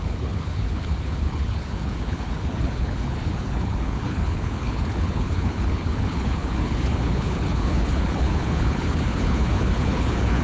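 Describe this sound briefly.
Outdoor ambience: a steady rushing noise over a low rumble, slowly growing louder.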